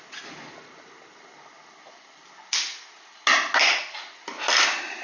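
A coil of adhesive lead tape being handled and unwound, giving four short, crackly rustles in the second half.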